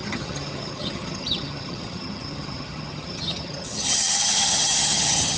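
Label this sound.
propane torch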